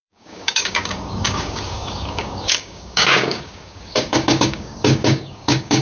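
Irregular metallic clicks and knocks as a BMW K1200's clutch basket is rocked and knocked onto the engine's gears, its teeth clattering as it is worked into mesh with the crank gear and oil pump drive. The knocks come in a quick cluster about three and a half seconds in.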